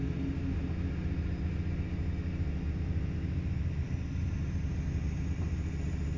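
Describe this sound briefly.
Diesel engine and running gear of an AKN VTE/VTA diesel multiple unit, heard on board as a loud, steady low hum.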